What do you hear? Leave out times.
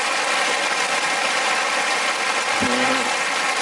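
Large hall audience applauding, a dense, even clapping.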